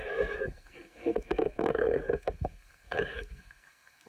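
Handling noise on a handheld camera's microphone: rustling and several sharp knocks over a low rumble, as the camera is swung around. The rumble stops near the end.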